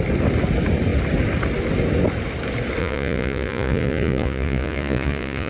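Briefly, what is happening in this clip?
Wind buffeting the microphone and a mountain bike's knobby tyres rolling over a sandy dirt trail during a fast descent, with a few faint clicks from the bike.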